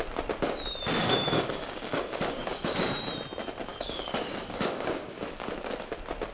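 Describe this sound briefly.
Fireworks display: a steady run of bangs and crackling bursts. High whistles slide down in pitch several times.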